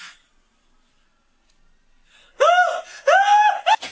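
A man's voice giving two loud, high-pitched screams about half a second each and a short third one, followed near the end by quick gasping breaths.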